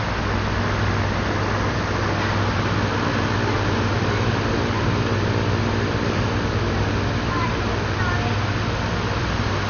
Khok Lo, Mueang Trang, Trang, Thailand - drone log 08/03/2013
fan, trang airport
(zoom h2, binaural)